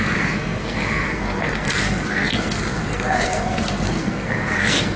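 Close-up chewing of a mouthful of rice and hilsa fish curry eaten by hand: soft, irregular wet chewing and lip smacks with a few small clicks.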